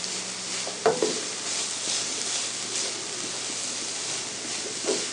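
Shredded chicken, cabbage, carrot and capsicum sizzling steadily in oil in a frying pan while being stirred with a silicone spatula, with the rustle and scrape of the stirring strokes over the hiss.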